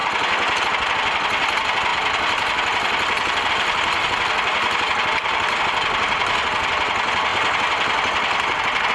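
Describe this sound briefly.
Small engine of a portable band sawmill running steadily at speed while the band blade cuts a log.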